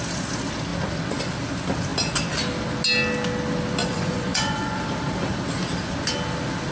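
A metal spoon knocking and scraping against a metal pot while stirring, making several sharp clinks that ring briefly. The loudest comes about three seconds in, with others about four and a half and six seconds in. A low steady hiss runs underneath.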